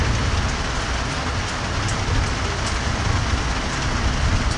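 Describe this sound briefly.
Steady heavy rain falling during a thunderstorm, an even hiss with low swells that come and go a few times.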